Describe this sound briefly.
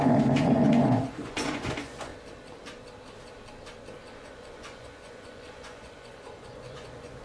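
A sleeping person snoring.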